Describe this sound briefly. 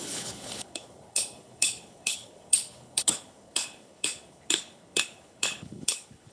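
Tent pegs being hammered into the ground with a peg hammer.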